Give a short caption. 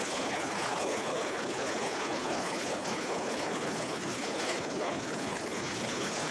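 A tall waterfall thundering close by, with the cascading stream below it, in a steady dense rush of water. Strong gusting wind and spray buffet the microphone throughout.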